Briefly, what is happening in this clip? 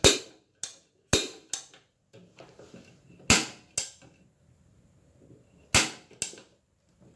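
Built-in piezo igniter of a Sunrise SR 201 Auto T2 double gas stove snapping as its knobs are turned with no gas connected.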